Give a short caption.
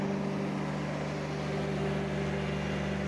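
Ditch Witch SK850 mini tracked loader running steadily under load while its hydraulic stump grinder attachment chews into a tree stump.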